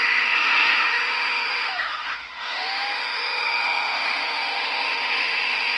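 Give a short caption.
Jigsaw cutting lengthwise along a PVC pipe, its motor and blade running with a steady whine. The trigger is let off and squeezed again several times, the motor spinning up at each restart.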